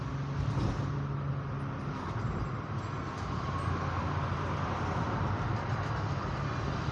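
Steady road and engine noise heard from inside the cabin of a car driving along a city street.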